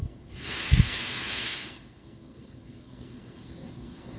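Plastic booster jar being set down and twisted onto a mixer grinder's base: a hiss of about a second and a half with a low thump in the middle, then quiet.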